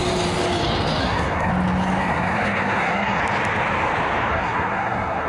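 Steady outdoor traffic noise, a broad even rumble without distinct events.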